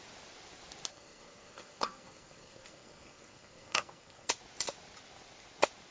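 Wood fire burning under a wok of heating water, giving about nine sharp, irregular crackles and pops over a faint steady background.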